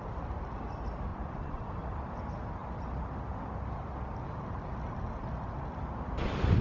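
Outdoor park ambience: a steady low rumble with no distinct events, and a brief louder rush near the end.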